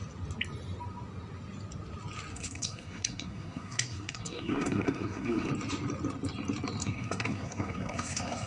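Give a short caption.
Wet fermented fruit pulp being strained through a plastic sieve over a bucket: liquid splashing and dripping back into the bucket.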